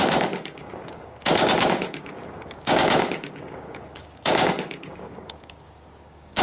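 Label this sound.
rifle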